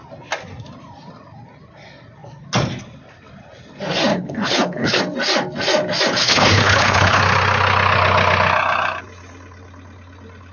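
JCB 3DX backhoe loader's diesel engine being started: a few clicks and a knock, then the starter cranking in a run of even strokes for about two and a half seconds. It catches, runs loud for a couple of seconds, and drops suddenly to a steady idle.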